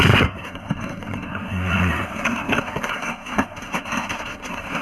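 Cordless drill driving a screw into a wooden crate slat, cutting off about half a second in. Then quieter handling noise with a few light clicks as tools and screws are picked over.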